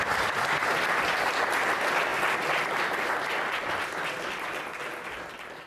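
Audience clapping and applauding, fading out near the end.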